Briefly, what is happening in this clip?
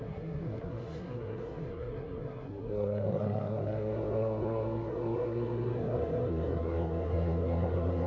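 Mercedes-AMG M156 6.2-litre V8 in an E63 AMG with long-tube headers and a Stage 2 tune, heard while the car is driven.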